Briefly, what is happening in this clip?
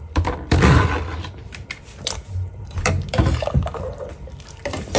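A metal ladle stirring vegetables and broth in a stainless steel soup pot, in irregular spells: liquid sloshing, with sharp clicks and knocks of the ladle against the pot.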